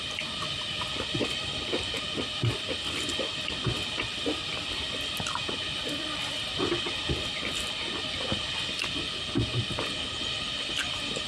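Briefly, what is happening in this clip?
Fingers mixing and gathering rice with curry on a steel plate: soft wet squishing and small clicks of fingertips against the metal.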